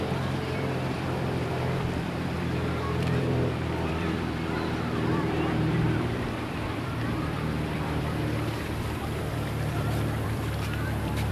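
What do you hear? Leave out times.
A motor running steadily with a low hum under outdoor background noise.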